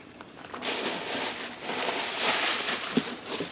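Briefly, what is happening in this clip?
A few sharp clicks and taps of items being handled.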